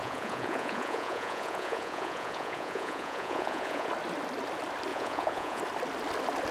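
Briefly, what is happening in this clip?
River water running steadily over rocks and shallows: an even, constant rushing.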